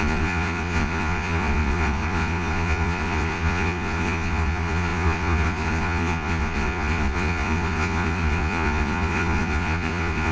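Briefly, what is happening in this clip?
360 sprint car's V8 engine running at a steady pitch, heard from a camera mounted on the car, with the engines of the other sprint cars close by mixed in.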